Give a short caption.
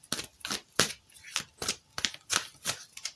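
Oracle card deck being shuffled by hand.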